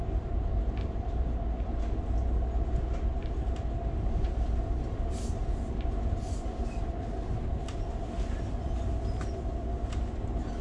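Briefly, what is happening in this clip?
Ride noise inside an Amtrak California Zephyr passenger car rolling at moderate speed: a steady low rumble and hum.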